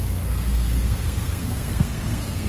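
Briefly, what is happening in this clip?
Garden ambience: faint, brief bird chirps over a steady low rumble.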